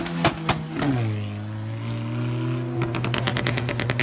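Volkswagen Golf GTI's turbocharged four-cylinder pulling away with several sharp exhaust pops, its engine note then dropping and settling to a steady drone. About three seconds in, a fast run of even crackles starts over the engine note.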